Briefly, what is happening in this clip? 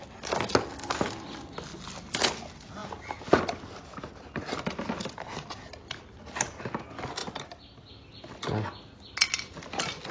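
Clear plastic packaging bag crinkling and rustling as it is handled and opened, in irregular crackles, with some handling of the cardboard box.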